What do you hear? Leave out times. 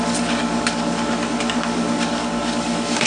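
Steady low electrical hum, with faint rustles and small clicks of hands handling paper and cord while tying a knot.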